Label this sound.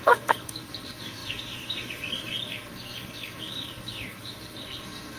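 cat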